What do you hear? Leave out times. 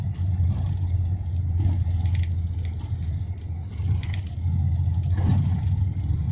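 Inside an intercity bus moving through traffic.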